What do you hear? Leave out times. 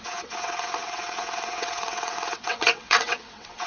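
Sewing machine stitching a seam through quilted cotton, running in short spurts with a steady hum that stops and restarts several times.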